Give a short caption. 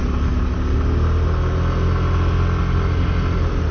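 Yamaha NEO scooter being ridden in traffic: steady engine and road noise with rushing wind.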